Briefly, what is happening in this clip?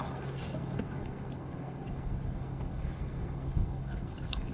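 Kayak paddle dipping into calm water.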